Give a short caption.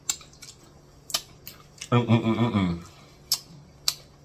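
Scattered sharp clicks and smacks of a person eating crispy fried catfish nuggets.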